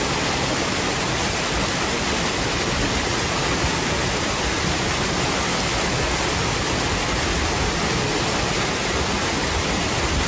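Steady rush of water pouring and churning into the pool of a zoo enclosure.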